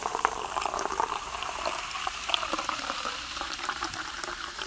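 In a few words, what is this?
water pouring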